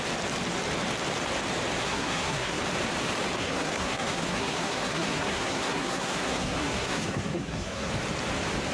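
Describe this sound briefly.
Severe straight-line wind of a bow echo squall line's downdraft driving heavy rain: a loud, dense, continuous rush of wind and rain.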